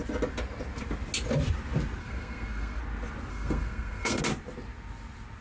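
Push latch and metal door of an electrical breaker panel clicking as it is worked by hand, with soft clicks early and a sharp double click about four seconds in. A low steady hum runs underneath.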